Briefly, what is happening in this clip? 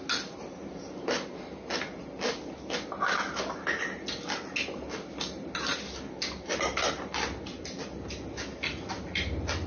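A person eating: chewing food with short mouth clicks, and now and then a light tap of chopsticks or spoon on a bowl.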